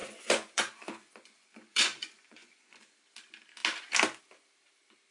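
A screwdriver bit case is set down on a desk, clicked open and rummaged for a bit: a run of sharp clicks and knocks that thins out after about four and a half seconds.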